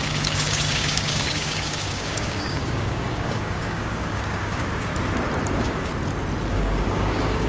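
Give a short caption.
Olive oil sizzling and crackling in a pan of ajillo, a dense spitting crackle with a steady low hum underneath.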